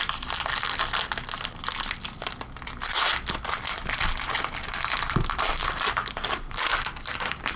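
Red foil wrapper of a Panini Origins football card pack being torn open and crumpled in the hands, crinkling throughout. There are several louder crackles, the loudest about halfway through and near the end.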